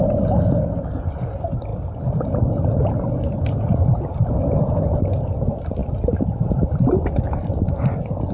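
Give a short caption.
Muffled underwater water noise picked up by a phone microphone held beneath the surface: gurgling and sloshing, with scattered small clicks and knocks.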